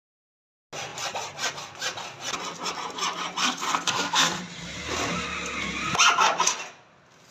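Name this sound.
hacksaw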